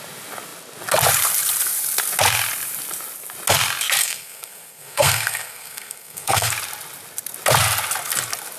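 Six sharp cracks of dry wood, evenly spaced a little over a second apart, each with a short splintering tail.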